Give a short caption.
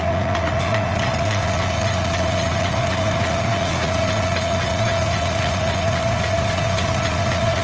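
Crawler-mounted down-the-hole (DTH) drilling rig drilling into rock, a steady, loud mechanical noise with a constant high whine that holds throughout.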